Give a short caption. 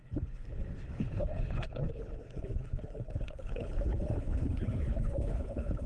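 Water noise recorded by an underwater camera.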